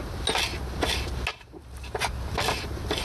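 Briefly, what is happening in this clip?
Kitchen knife chopping vegetables on a wooden chopping board.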